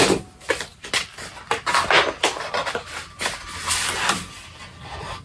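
A USPS mailer envelope and paper sheets being handled and rustled, in a run of short crinkles with one sharp crackle about two seconds in.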